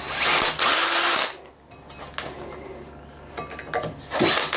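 Hand-held 18 V cordless drill starting a bit into a cast iron flywheel hub in short trigger bursts: one burst of about a second near the start, a pause, then a few quick blips near the end. This is the hole being spotted and lined up with the keyway before drilling straight through.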